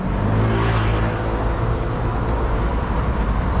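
Street traffic: a motor vehicle passes close by, loudest about a second in, over a steady low rumble of city traffic.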